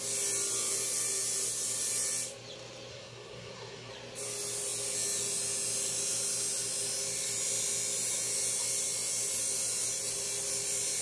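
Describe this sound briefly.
Small power tool motor running steadily.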